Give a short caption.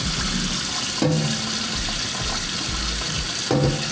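Kitchen faucet running steadily into a metal sink while rice is rinsed by hand in a rice cooker's inner pot.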